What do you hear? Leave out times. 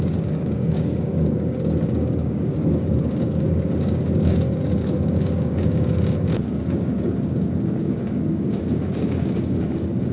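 Inside a moving battery trolleybus: electric traction drive whining in steady tones over the rumble of tyres on the road.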